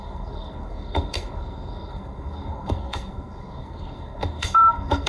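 Taps on the Orange GAMA802 desk phone's touchscreen dialer, in pairs about every second and a half, then two short two-tone keypad beeps near the end as the service code *#06# is keyed in to show the phone's IMEI.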